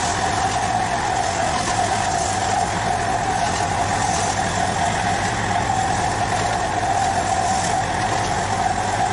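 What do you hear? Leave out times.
Walk-behind power trowel's small gasoline engine running steadily under load as it finishes a concrete slab.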